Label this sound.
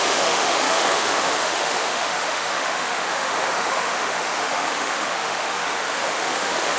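surf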